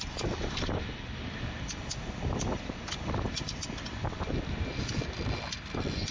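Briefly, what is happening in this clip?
Wind rumbling on the microphone, with many scattered sharp clicks and clinks as gloved hands handle the metal hooks, shackles and sling on a string of porcelain suspension insulators.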